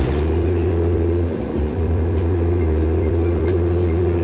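City transit bus running down the road, heard from inside the passenger cabin: a steady engine and drivetrain drone with a constant whine over it. The drone dips briefly about one and a half seconds in.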